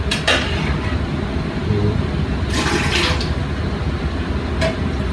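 Water being measured out with a plastic measuring cup: a sharp knock of the cup about half a second in, then a short pour of water into a plastic pitcher near the middle, and a light tap near the end.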